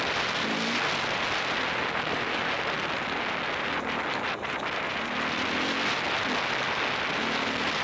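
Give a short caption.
Enduro dirt bike engine running under changing throttle as the bike is ridden along a trail, heard from a helmet-mounted camera.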